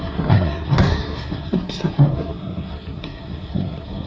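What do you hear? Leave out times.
Irregular knocks, clicks and thuds of hands and tools handling a car door and its interior trim.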